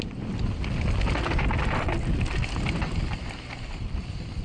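Downhill mountain bike rolling over loose dirt and gravel, its tyres crunching, with a quick run of rattling clicks from the bike in the middle and the sound getting quieter toward the end as it slows.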